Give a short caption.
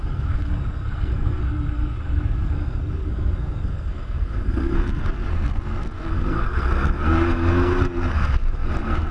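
BMW R1200GS Adventure's boxer-twin engine running under way on a gravel track.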